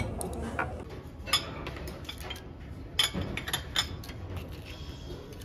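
Chopsticks and a spoon clinking against ceramic bowls, a few sharp clinks over a low restaurant background.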